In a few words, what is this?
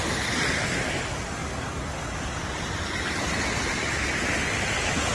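ocean waves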